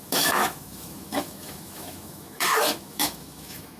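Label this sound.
spoon and pan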